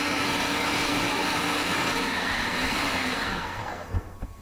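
Blender running, working a thick batch of basil pesto towards smooth. Its pitch dips briefly and recovers about two and a half seconds in, then the motor winds down and stops about three and a half seconds in, and a single knock follows.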